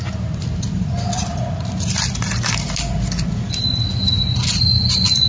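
Dry onion skin crackling and tearing in scattered little bursts as an onion is peeled by hand, over a steady low hum. A faint steady high-pitched tone comes in about three and a half seconds in.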